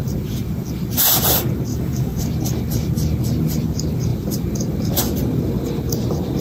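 A pointed clay tool scoring crosshatch lines into a soft clay coil: faint, quick scratches, with one louder short scrape about a second in.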